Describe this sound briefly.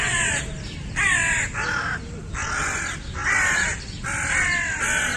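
Crow cawing repeatedly: about ten harsh calls in a row, each falling in pitch.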